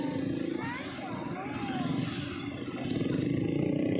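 Motorcycle engine running close by, with people's voices in the crowd rising over it.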